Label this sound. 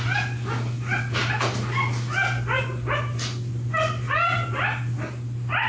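puppy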